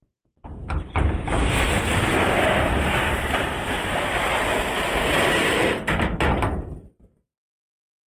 Door opening
The sound of me slowing opening an old rusted shed door.
I down pitched it to make it sound more weighted.
This sound, like everything I upload here,
door, entering, free, heavy, old, open, opening, opening-door, pull, push, pushing, rusted, shed, slow